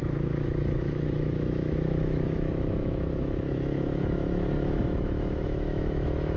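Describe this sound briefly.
Motorcycle engine running steadily, with road and wind noise, heard from the moving bike.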